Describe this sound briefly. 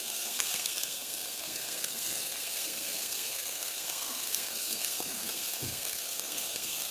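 Onions and chickpeas frying in oil in a non-stick kadai: a steady sizzle with the scrape and tap of a spatula stirring.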